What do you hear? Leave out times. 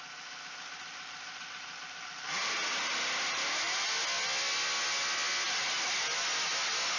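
Trophy truck race engine heard from inside the cab. It fades in as a steady run.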